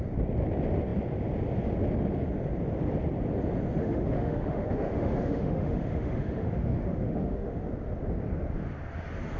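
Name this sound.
wind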